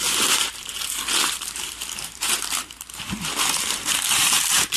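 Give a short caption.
Bubble wrap and plastic packaging crinkling and rustling as hands pull it off a stainless steel kettle, uneven and stop-start, with a few sharper crackles.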